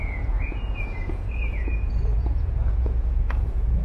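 A small bird chirping a string of short, sliding notes through the first two seconds, over a steady low rumble and faint, evenly spaced footsteps.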